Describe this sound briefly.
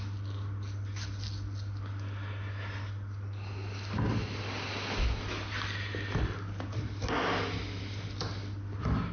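Boning knife cutting and scraping through a pork shoulder at the elbow joint to free the shank bone.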